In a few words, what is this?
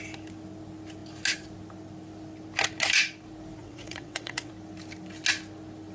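holster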